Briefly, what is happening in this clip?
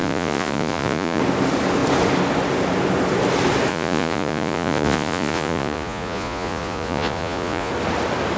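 Powerboat engines running at speed as boats pass one after another, over rushing water and wind buffeting the microphone.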